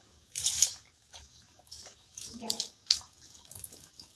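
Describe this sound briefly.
Water poured from a steel jug over a metal grill grate, splashing in several short gushes to rinse it.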